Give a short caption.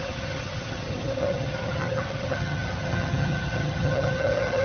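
A tram running on curved track.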